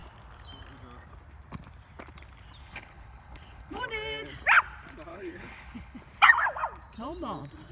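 A dog barking: a pitched bark about four seconds in, then a louder bark with a few more calls about two seconds later.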